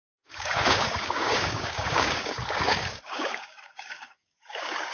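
Feet wading through shallow river water, splashing with each step; loudest from about half a second in to three seconds in, then quieter, with a brief break before the splashing resumes near the end.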